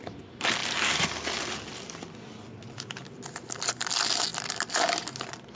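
Foil trading-card pack wrapper crinkling and tearing in the hands, in two bursts of about a second each.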